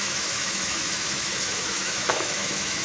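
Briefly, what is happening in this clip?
Chicken and masala frying in oil in a karahi, a steady sizzle, with a few knocks against the pan.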